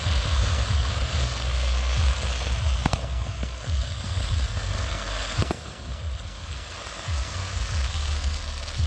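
A fireworks display: a dense, continuous crackle and hiss from volleys of rising comets, over repeated low thumps of launches and bursts. Sharper bangs come about three seconds in and again near six seconds.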